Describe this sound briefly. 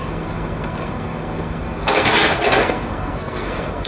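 Ratchet wrench clicking in short, uneven runs as the top nut of a car's front strut is tightened onto the strut mount, with a few metal clinks from the tools.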